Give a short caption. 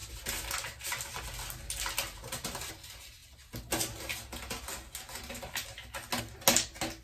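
Aluminum foil being crinkled and pressed by hand into a bowl-shaped boat: a continuous crackling of many small clicks.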